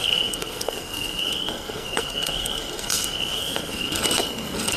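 Sharp knocks of hand work on wood. The three loudest come about a second apart from about two seconds in, over a high chirp that repeats about every three-quarters of a second.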